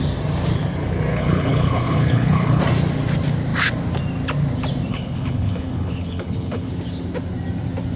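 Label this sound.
cat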